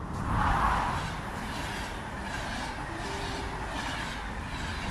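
A passenger train passing at speed, its sound swelling to a peak about a second in and then running on as a steady rumble, with wheels clicking rhythmically over the rail joints.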